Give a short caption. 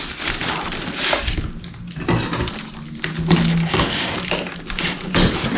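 Cardboard parcel and plastic packing tape being cut with scissors and torn open by hand: crinkling plastic, tearing cardboard and scattered knocks.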